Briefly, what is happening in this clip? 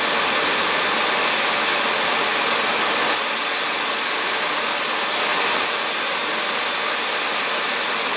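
Fairchild J44 turbojet running steadily: a loud rushing roar with a thin, steady high-pitched turbine whine on top.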